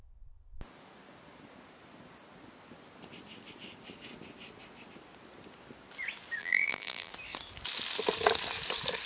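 Steaks and vegetables sizzling in a hot pan, loud and steady over the last few seconds before cutting off abruptly. A bird chirps briefly just before. A low rumble at the start cuts off suddenly.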